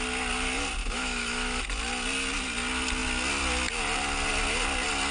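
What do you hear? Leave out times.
Off-road motorcycle engine running under load on a rough uphill dirt trail, its revs rising and falling with throttle and gear changes. A low wind rumble on the microphone runs underneath, and a couple of sharp knocks come from the bike working over the rocks.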